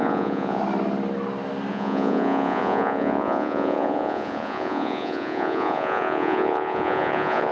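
A North American SNJ/T-6 Texan's nine-cylinder Pratt & Whitney R-1340 Wasp radial engine and propeller droning at power through an aerobatic dive and pull-up. The pitch drifts slowly as the aircraft manoeuvres.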